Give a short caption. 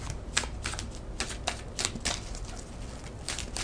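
A tarot deck being shuffled by hand overhand-style: a faint, irregular patter of soft card clicks and slides.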